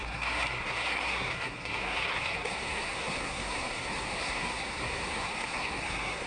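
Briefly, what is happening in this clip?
Steady rush of heavy rain and tyre spray on a wet road, heard from inside a moving car through its dashcam microphone.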